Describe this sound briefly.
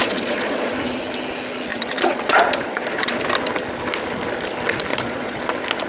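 Santa Cruz 5010 mountain bike rolling along a dirt woodland trail.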